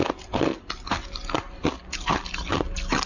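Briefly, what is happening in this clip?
Thin slabs of frozen matcha ice being bitten and chewed.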